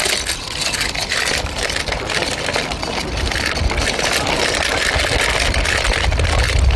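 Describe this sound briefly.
Dense, irregular crunching and clicking of a dog's wheelchair cart wheels and front paws on a gravelly sand track as the dog runs.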